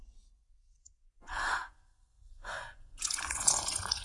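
Tea poured out of a cup onto the floor: two short splashes, then a longer pour near the end.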